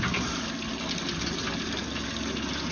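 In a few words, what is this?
boat engine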